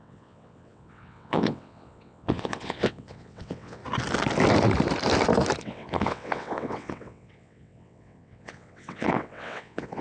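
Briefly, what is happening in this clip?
Plastic packaging and a cardboard box of new brake parts being handled.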